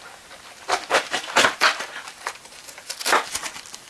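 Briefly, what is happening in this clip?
Kitchen knife cutting a head of raw cabbage on a cutting board: crisp crunching cuts with the knife knocking the board. The cuts come in irregular bursts of several quick strokes, with short pauses between the bursts.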